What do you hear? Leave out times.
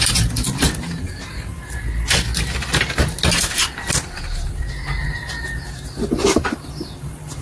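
Steel hand tools clicking, clinking and scraping against a Suzuki Hayabusa's aluminium cylinder head and valve gear as the valves are taken apart. The sound comes in irregular clusters of sharp metallic clicks with short quiet gaps between them.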